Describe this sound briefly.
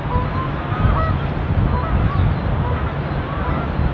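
Freight cars rolling past with a steady low rumble of wheels on rail. Short honking bird calls come and go over it.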